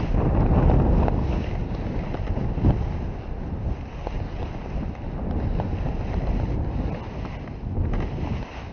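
Airflow buffeting the microphone of a camera worn by a paraglider pilot in flight: a loud, uneven rumble that keeps swelling and fading.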